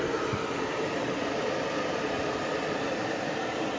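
Hair dryer blowing steadily with an even rushing sound and a constant motor hum, drying a freshly bathed dog's coat.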